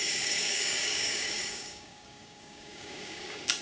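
A woman's long, slow exhalation through pursed lips, a steady breathy hiss that lasts about two seconds and fades away: a deliberate calming out-breath. A small click near the end.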